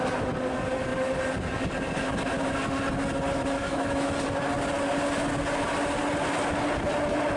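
Electric train running, heard from inside the carriage: a steady rumble of wheels on rails under a hum that rises slowly in pitch as the train gathers speed.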